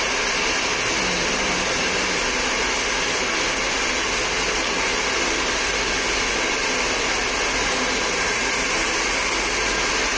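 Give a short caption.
Salon hair dryer blowing steadily, an even whoosh that doesn't change.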